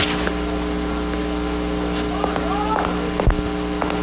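Steady electrical mains hum in the soundtrack, with a few faint ticks, a faint rising tone about two and a half seconds in, and a sudden low thump about three and a half seconds in.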